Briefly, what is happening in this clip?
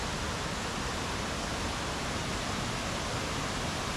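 Waterfall: a steady rush of falling water, growing gradually louder.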